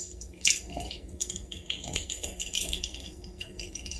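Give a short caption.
LEM 5 lb vertical sausage stuffer being hand-cranked, pushing ground pork through the horn into a casing: faint, irregular small clicks and soft squishing.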